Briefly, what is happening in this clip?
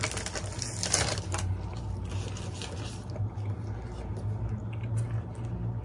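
Close-miked chewing and wet mouth sounds of a bacon cheeseburger being eaten.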